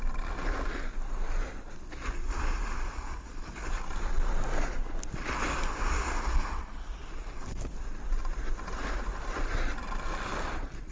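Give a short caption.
Wind buffeting the microphone while skiing downhill, a loud steady rumble, with the hiss and scrape of skis on packed snow that swells several times as the skis turn.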